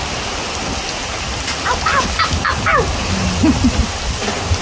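Steady rain falling, with a bird calling several times in quick succession about two seconds in.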